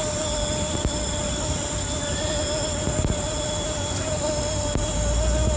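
Forest insects singing in a steady chorus of several sustained pitches, with three sharp clicks spaced a couple of seconds apart.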